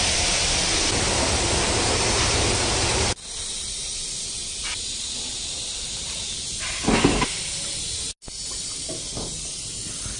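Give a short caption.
Gravity-feed paint spray gun hissing steadily as compressed air sprays paint onto a car's body panels. It cuts off abruptly a few times.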